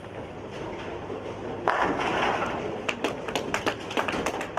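A bowling ball rolling down a wooden lane, then crashing into the pins about two seconds in, a strike, with the pins scattering; a run of sharp, irregular clacks follows.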